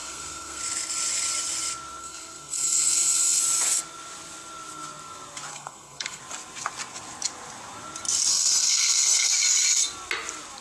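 Potter's wheel motor humming and slowing down from about halfway, while a tool scrapes the clay in three passes, the last one the loudest and longest. A few light clicks follow, then one sharp click near the end.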